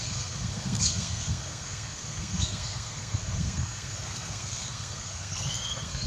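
Uneven low rumble of wind buffeting the microphone, with a few short, upward-sweeping bird chirps scattered through.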